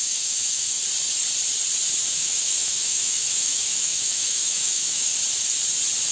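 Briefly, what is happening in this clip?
Pressure cooker letting off steam through its weight valve.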